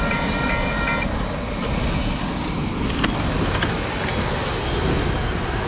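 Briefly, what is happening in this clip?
A train rolling through a road-level railroad crossing.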